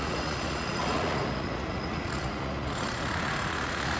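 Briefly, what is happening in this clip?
Construction site ambience.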